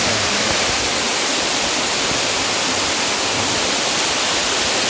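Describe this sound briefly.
Waterfall: water streaming down a moss-covered rock face, a steady even rush with no breaks.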